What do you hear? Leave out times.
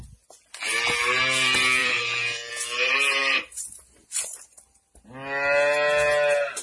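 Cow mooing.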